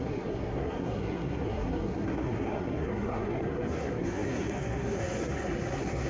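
Steady running noise of an R46 subway car in motion, heard from inside the car: wheels on the rails and car-body noise, even and unbroken.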